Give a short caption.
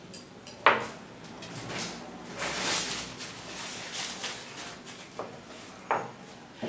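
Chopsticks clicking and scraping against a glass bowl of cheese ramen as the noodles are stirred and lifted, with a few sharp clinks.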